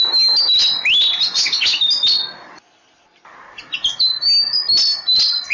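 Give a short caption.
Malaysian pied fantails calling at their nest: repeated bursts of high, squeaky chirping phrases.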